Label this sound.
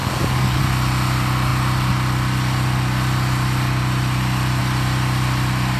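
pressure washer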